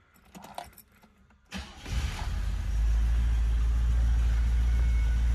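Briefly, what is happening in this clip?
Keys jangle and click at the ignition.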